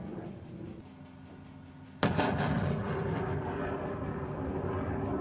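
A HIMARS rocket launch: a lower rumble fades, then a sudden loud blast nearly two seconds in as a rocket fires, followed by the sustained roar of the rocket motor.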